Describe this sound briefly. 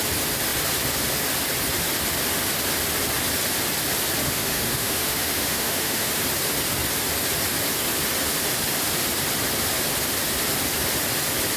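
Huibang Falls, a tall waterfall, pouring down a rock face into a pool: a loud, steady rush of falling water that never changes.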